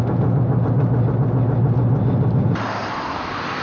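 Steady low engine and road drone heard from inside a moving vehicle's cabin. It cuts off suddenly about two and a half seconds in and gives way to a quieter, even outdoor hiss.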